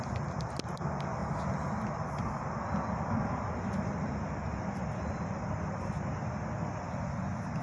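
Wood campfire burning down to embers, with a few sharp crackles, the clearest about half a second in, over a steady rushing background noise.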